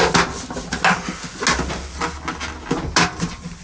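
Plastic element cover being snapped back onto an electric water heater cylinder by hand: a few sharp plastic clicks and knocks, two close together at the start, then single ones about a second in, about one and a half seconds in and about three seconds in.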